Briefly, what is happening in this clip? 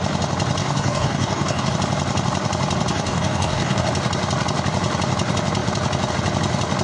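Engine of a towable concrete mixer running steadily.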